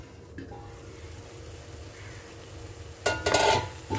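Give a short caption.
A covered pan of tomato–onion masala sizzling softly on a low flame.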